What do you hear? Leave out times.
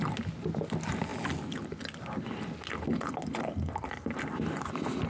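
Close-miked eating sounds of a spoonful of soft milk cream cake being chewed: wet mouth noises with many small, quick clicks, coming in clusters.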